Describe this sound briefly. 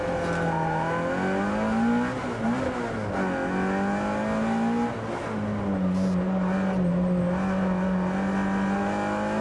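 Citroën Saxo rally car's engine heard from inside the cabin at stage pace, the revs climbing and dropping again and again through gear changes.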